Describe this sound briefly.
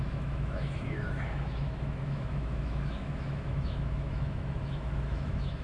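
Steady low drone of an idling diesel truck engine, with a few short faint chirps on top.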